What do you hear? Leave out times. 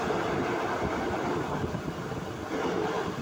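Passenger train running at speed, heard from an opening in the side of the car.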